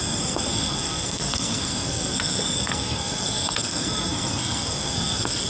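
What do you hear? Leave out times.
Insects calling steadily in a constant high, shrill chorus.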